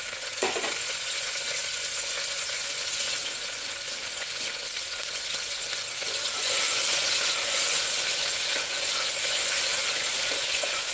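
Chopped green onions sizzling in hot oil in the base of an aluminium pressure cooker, a steady hiss that grows louder about six seconds in. A few knocks of the spatula against the pot come near the end.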